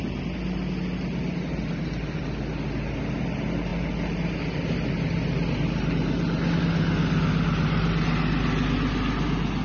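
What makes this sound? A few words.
truck engine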